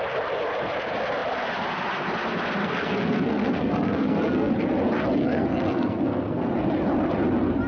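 Saab JAS 39 Gripen fighter's Volvo RM12 afterburning turbofan, loud jet noise as the aircraft flies past. A hissing rush gives way to a deeper rumble about two and a half seconds in.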